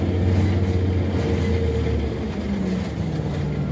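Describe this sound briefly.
Onboard sound of a 2006 Orion VII first-generation hybrid transit bus in service.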